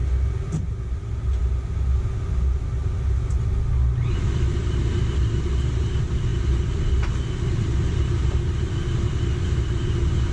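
Coleman Mach rooftop RV air conditioner running, a steady low rumble. About four seconds in a rush of air and a steady high whine join and hold, as the compressor comes on.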